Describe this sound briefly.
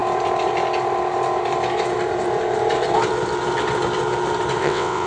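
KitchenAid stand mixer running steadily, its flat beater working thick creamed butter-and-sugar batter as eggs go in one at a time.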